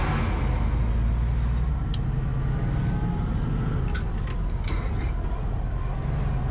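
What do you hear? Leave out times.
Diesel engine of an International ProStar semi-truck running steadily on the highway.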